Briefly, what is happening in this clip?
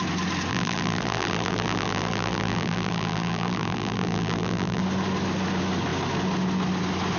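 Kubota DC-70 rice combine harvester running steadily under load while cutting and threshing rice: a loud, even engine drone with a constant low hum.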